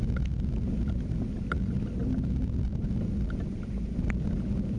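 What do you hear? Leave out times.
Wind buffeting the microphone: a loud, steady low rumble, with a few faint scattered ticks.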